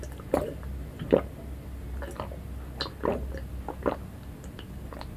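A person gulping down a milky drink from a glass jar, close to the microphone: a string of separate swallows, about one or two a second.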